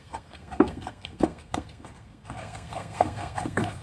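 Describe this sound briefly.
Wooden spatula stirring and scraping through jaggery as it melts in a non-stick kadhai over low heat: irregular scrapes and taps against the pan, with a faint sizzle.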